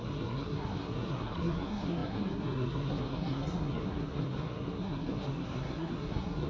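Steady low rumble of a car's engine and tyres on asphalt, heard from inside the cabin while driving.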